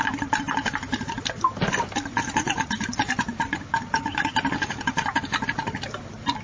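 Small irregular clicks and light plastic rattling as a clear plastic FlowVis flow meter insert is handled and its O-ring is lubricated, over a faint steady background hum.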